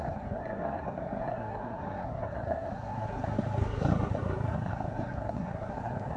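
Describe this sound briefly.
Steady rush of riding on a wet road, tyres on water and wind over the camera microphone.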